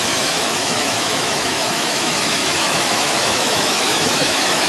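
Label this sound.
waterfall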